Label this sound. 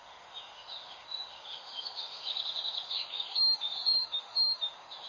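bird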